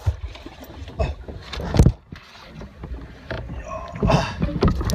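Knocks and rubbing from a phone being handled, over a low wind rumble, with the loudest thump about two seconds in and a run of knocks near the end.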